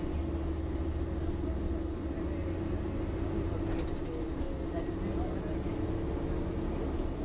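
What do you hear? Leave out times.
Inside a long-distance coach travelling on the road: a steady engine and road drone, with a constant hum and a deep rumble that hold unchanged throughout.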